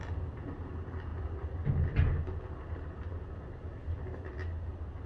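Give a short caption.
Lazy susan turntable spinning under a heavy paint-covered round canvas, its bearings giving a steady low rolling rumble.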